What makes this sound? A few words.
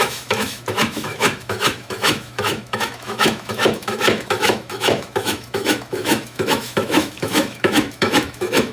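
scraper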